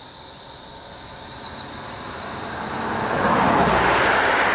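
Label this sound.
vehicle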